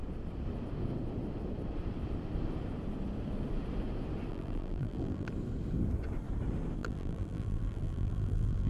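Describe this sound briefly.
Wind from a paraglider's flight rushing over the camera microphone: a loud, gusting rumble.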